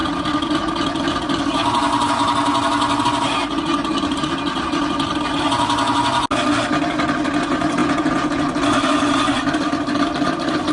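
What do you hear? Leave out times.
A motor or engine running steadily.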